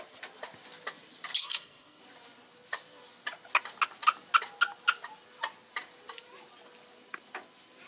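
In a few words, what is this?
tapping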